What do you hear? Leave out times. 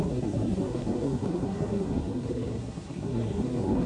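A horse cantering in a sand arena.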